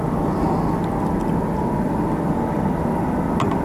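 Steady low rumble of traffic on the toll road overhead, with a single sharp click about three and a half seconds in.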